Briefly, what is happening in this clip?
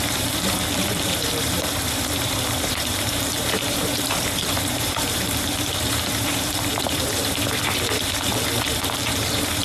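Karaage chicken pieces deep-frying in oil in a small aluminium mess tin: a steady sizzle with frequent small crackles and pops.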